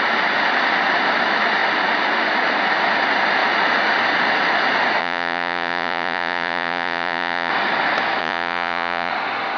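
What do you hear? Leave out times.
Tecsun PL-660 radio receiver's longwave static.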